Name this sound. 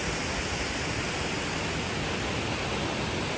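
water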